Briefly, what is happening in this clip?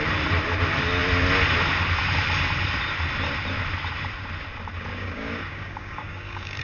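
Trail dirt bike's engine under way, its note rising several times as the throttle opens.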